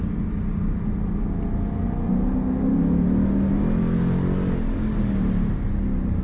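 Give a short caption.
Ford Mustang engine heard from inside the cabin, its note rising and falling again and again as the car accelerates out of bends and eases off, over a steady rumble of road and tyre noise.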